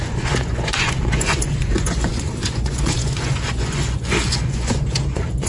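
Hands pushing a foam cheek pad back into a motorcycle helmet's liner: soft rustling and scattered light knocks, with two sharper clicks about two and a half seconds in and near the end as the pad's snap fasteners seat.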